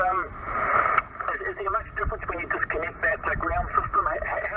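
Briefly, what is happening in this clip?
A distant amateur station's voice received on 20 m single-sideband through a Yaesu FT-857D's speaker: thin, band-limited speech over a bed of static, a long-haul HF signal with a noticeable multipath echo.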